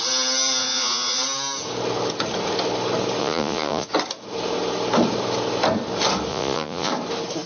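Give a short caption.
A pneumatic air hammer with a sheet-metal cutter bit ripping through rusted quarter-panel sheet metal in bursts, with rapid short trigger pulses.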